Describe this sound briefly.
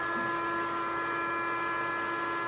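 Shop vacuum running with a steady whine as it sucks the air out of a vacuum-seal storage bag holding 3D-printer filament spools. Its nozzle has holes drilled in it to limit the suction.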